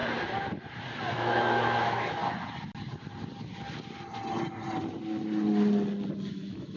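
Cessna 441 Conquest II twin turboprop (Garrett TPE331 engines) climbing out after takeoff at high power. Its humming tones drop lower as it passes over.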